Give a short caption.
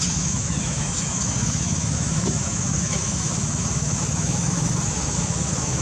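Steady outdoor background: a constant low rumble like distant traffic under a continuous high-pitched drone, with a few faint light clicks.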